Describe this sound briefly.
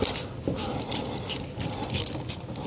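Screwdriver turning a wall outlet's side terminal screw down on a wire: scattered small clicks and scrapes of metal on metal.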